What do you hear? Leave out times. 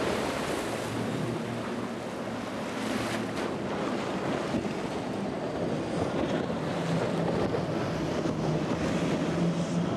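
Powerboats running fast through choppy water.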